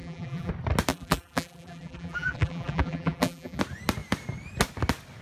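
Fireworks display: aerial shells bursting in quick, irregular succession, many sharp bangs over a low rumble. A thin whistling tone glides through the middle.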